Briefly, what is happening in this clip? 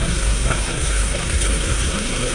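Mahindra Scorpio SUV's diesel engine running as the vehicle moves off at low speed.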